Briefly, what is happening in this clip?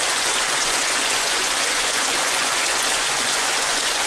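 Water trickling and dripping off a wet rock ledge down a rock face, a steady splashing hiss with a few sharper drips.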